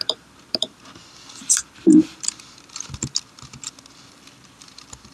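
Sparse keystrokes on a computer keyboard: a few sharp, separate clicks, with a louder, duller thump about two seconds in.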